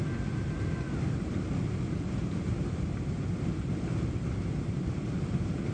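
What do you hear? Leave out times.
Steady cabin noise of a Boeing 747 airliner descending to land: an even, deep rumble of engines and rushing air that does not change.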